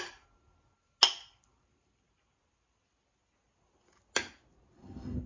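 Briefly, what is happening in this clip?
Metal fork clinking against a china plate while cutting into a meatball.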